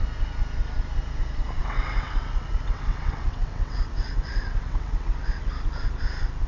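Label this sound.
bird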